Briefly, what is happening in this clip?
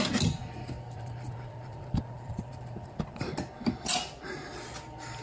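A metal screw hook being twisted into a wooden ceiling joist, turned by a screwdriver through its eye: short scraping bursts as the thread bites into the wood.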